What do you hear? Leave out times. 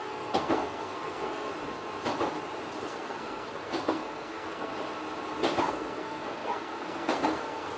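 Onboard running sound of a Fukui Railway 200 series electric car at speed.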